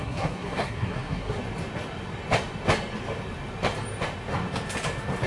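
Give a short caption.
Express train with LHB coaches running at speed, heard through an open coach doorway: a steady rumble of wheels on rail with irregular sharp clicks over rail joints, while another train runs close alongside on the next track.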